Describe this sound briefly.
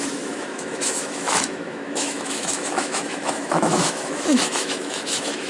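Fabric mukluk rustling as its drawstring cord is pulled and tightened by hand through the D-rings, with scattered sharp clicks and snaps.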